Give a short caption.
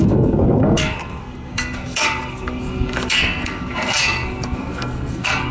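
Metal clanks and knocks from hands working latches and panels on a semi-truck's front end.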